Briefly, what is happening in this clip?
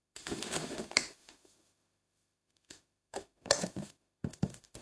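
Clear plastic cupcake container crinkling and crackling as it is handled and opened.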